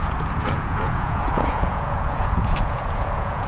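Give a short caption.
Dogs moving about on grass, with soft footfalls and scattered light knocks over a steady rushing outdoor noise.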